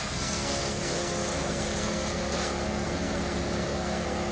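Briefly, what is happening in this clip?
Heavy machinery engine running steadily at one constant speed, from the tree crew's boom truck or wood chipper.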